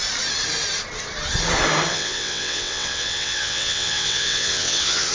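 LEGO Mindstorms robot's small electric gear motors whirring steadily as it drives, with a short louder noise about one and a half seconds in.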